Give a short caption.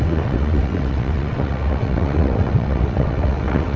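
Fireworks display: a steady low rumble of bursts.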